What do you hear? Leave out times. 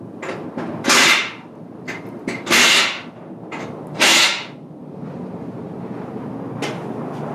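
Impact wrench spinning the car's wheel bolts in and out in about eight short bursts, some with a rising whine, over a steady shop background.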